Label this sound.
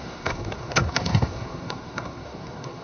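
trolling motor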